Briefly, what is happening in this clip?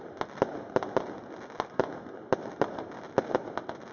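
Daytime festival fireworks barrage.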